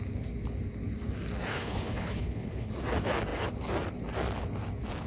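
Handling noise from a phone being moved about: a sharp click at the very start, then a run of soft rustling and scraping sounds.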